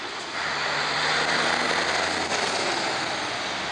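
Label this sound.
truck engine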